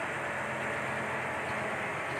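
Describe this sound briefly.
Mobile crane's diesel engine running steadily.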